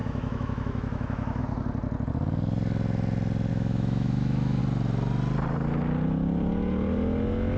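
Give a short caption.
Yamaha MT-07's parallel-twin engine idling.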